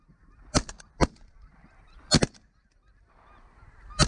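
Geese honking: short, separate honks in pairs and small clusters, about a second in, again midway, and a quick run of three near the end.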